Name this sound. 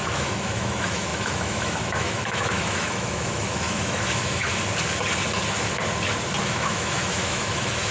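frying pork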